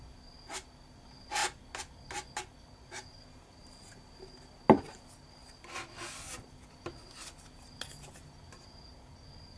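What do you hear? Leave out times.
Wooden spatula scraping and tapping as sabiji (lacquer and whetstone-powder paste) is worked on a board and spread onto a lacquered box's corners: scattered short scrapes and clicks.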